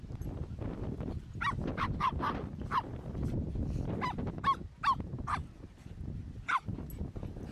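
Dogs barking in play: a quick run of about ten short, sharp barks, most of them packed into the middle few seconds, with one more near the end.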